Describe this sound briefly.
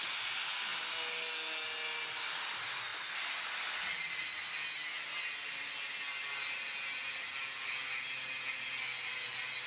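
Electric angle grinder working the steel cab bodywork of a Class 26 diesel locomotive, a steady harsh grinding with a shifting whine.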